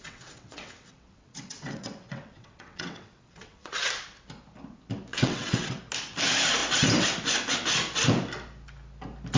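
Cordless drill driving two screws that fasten a metal backing plate to an electrical junction box: the motor runs in two long bursts, one about halfway in and one near the end, with clicks and rattles of handling before them.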